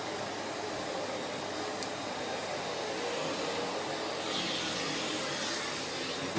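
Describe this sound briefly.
Miele C3 canister vacuum cleaner running steadily, its floor head pushed over a hard tiled floor.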